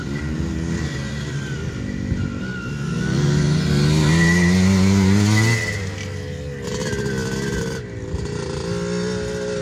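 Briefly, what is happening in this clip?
Vintage enduro motorcycles riding a dirt field course, their engines revving up again and again as they accelerate out of the turns.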